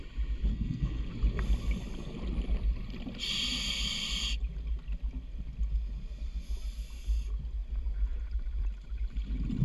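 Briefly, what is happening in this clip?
Scuba diver breathing through a regulator underwater.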